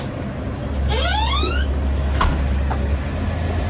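Street traffic: a steady low engine rumble, with a sound rising steeply in pitch about a second in and two sharp clicks in the middle.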